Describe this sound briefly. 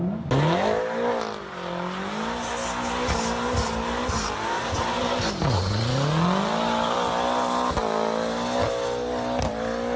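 Car engines revving hard during burnouts, with tyre squeal, in several clips cut together. The engine pitch swoops up and down and climbs.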